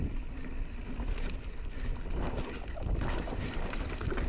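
Wind buffeting the microphone of a mountain biker's camera while riding down a dirt singletrack trail, a steady low rumble with the mountain bike's tyres rolling over dirt. A few clicks and knocks from the bike come through in the second half.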